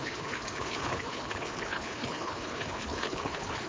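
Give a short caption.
Chicken asado sauce simmering in a wok: steady bubbling with many small pops and ticks.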